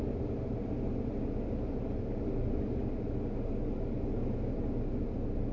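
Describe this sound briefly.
Steady mechanical drone with a low, even hum that does not change, typical of kitchen ventilation or refrigeration machinery.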